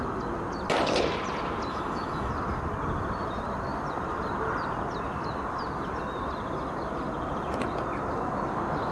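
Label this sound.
gunshot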